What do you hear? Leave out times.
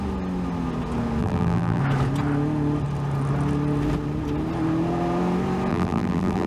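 Caterham Seven 270R's Ford Sigma four-cylinder engine at racing load, heard from the open cockpit.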